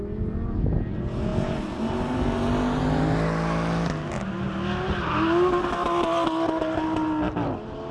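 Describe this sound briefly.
Lamborghini Gallardo LP560-4's V10 engine accelerating hard through the gears, the pitch climbing and dropping back at each of three upshifts, with tyres squealing as the car slides through the corner.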